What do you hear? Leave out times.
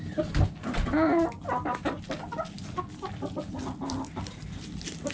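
Hens clucking while pecking at grain and vegetables in a plastic dish: runs of quick clicks from beaks striking the dish and ground, with bursts of clucking several times.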